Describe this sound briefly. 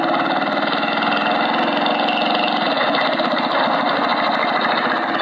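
Small Briggs & Stratton engine on a homemade remote-control car running steadily as the car drives, a continuous rapid-firing drone.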